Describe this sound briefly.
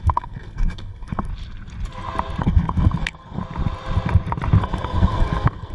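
Hurried footsteps and a bicycle clattering over railway ballast and sleepers inside a rock tunnel, with a low rumble.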